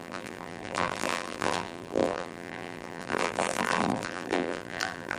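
A few light knocks and rustles of small objects being handled on a hard surface, over a low steady hum.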